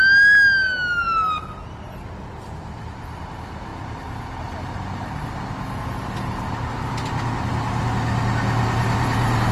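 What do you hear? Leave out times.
Fire truck sirens over the steady running of the trucks' engines.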